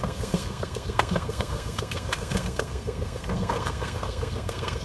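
Water splashing and fish flapping in a seine net as they are lifted out and dropped into metal pots, in scattered sharp splashes. A steady low engine putter runs underneath.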